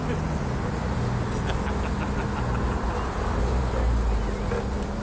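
Road traffic: a steady drone of car engines, with a low rumble swelling about three and a half seconds in as vehicles pass.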